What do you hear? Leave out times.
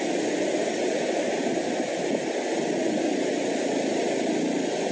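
Steady, loud rushing of water from a burst water main blasting a tall jet into the air after the earthquake broke it.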